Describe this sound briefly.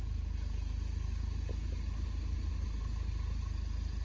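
A 180-horsepower MerCruiser boat engine idling steadily out of the water on a hose hookup, a constant low drone.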